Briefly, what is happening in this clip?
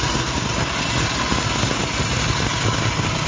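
A homemade bandsaw mill runs steadily while ripping a long acacia log, its drive and blade making an even mechanical drone.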